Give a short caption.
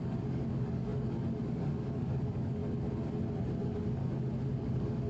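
Steady drone of an ATR 42-600's Pratt & Whitney PW127 turboprop engines and six-bladed propellers at taxi power, heard inside the cabin, with several steady humming tones.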